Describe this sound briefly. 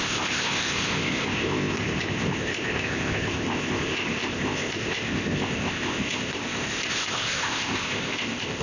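A train departing past.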